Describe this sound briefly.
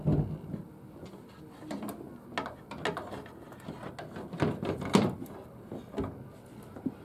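Hands handling objects at close range.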